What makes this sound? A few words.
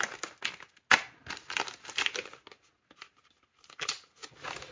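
foil packet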